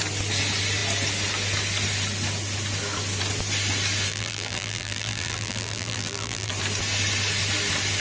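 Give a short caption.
Automatic bimetal contact riveting machine running.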